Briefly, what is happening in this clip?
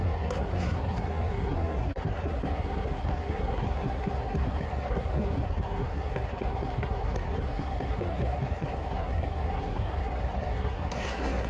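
Fresh concrete compacted in a cylinder test mould with a tamping rod.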